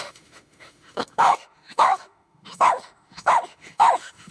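Small long-haired dog barking repeatedly, a run of about seven short, sharp barks roughly every half second, defensive barks aimed at ants in the lawn.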